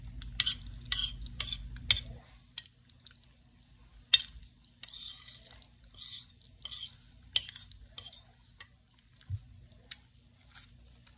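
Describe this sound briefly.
Close-up eating sounds: chewing, with a string of short clicks and scrapes of a spoon on the plate.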